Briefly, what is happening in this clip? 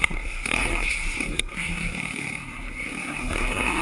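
Motocross dirt bike engine heard on board, revving hard and dropping back again and again as the rider shifts and works through the corners, with a few sharp knocks from the rough track.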